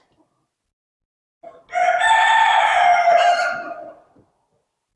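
A rooster crows once, a single call about two and a half seconds long that begins about two seconds in.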